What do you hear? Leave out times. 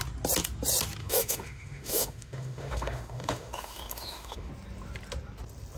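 Food-preparation handling sounds.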